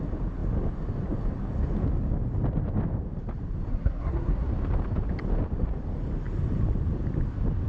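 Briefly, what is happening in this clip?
Volkswagen Golf 1.4 TSI on the move, heard from a camera mounted outside the car: a dense, steady rumble of tyres on the road and wind buffeting the microphone, uneven over the rough surface, with a couple of faint ticks.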